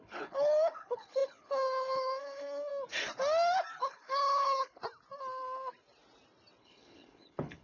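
A man's stifled, uncontrollable laughter behind his hand: long high-pitched squealing whimpers, each held for about a second, broken by sharp gasps for breath. It fades to quiet breathing near the end.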